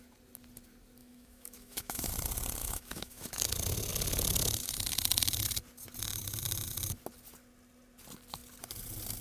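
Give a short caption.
Bristle brush scrubbing vigorously over vegetable-tanned leather, brushing leftover saddle soap out of the surface and stitching.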